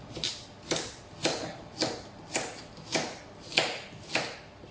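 Kitchen knife slicing a raw carrot into rounds on a cutting board: a crisp cut and knock of the blade on the board, about eight strokes at a steady pace of roughly two a second.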